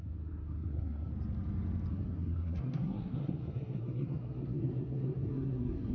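Car engine drone heard from inside a moving car's cabin. After an abrupt cut about two and a half seconds in, a Mustang GT's 5.0 V8 idles close by with a steady low burble.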